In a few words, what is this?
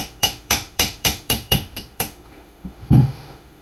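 hammer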